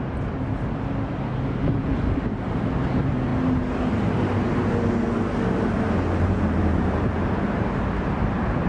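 City road traffic: motor vehicles running past in a steady rush, with low engine hums that change pitch, growing a little louder about two and a half seconds in.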